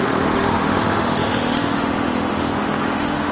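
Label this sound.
car engine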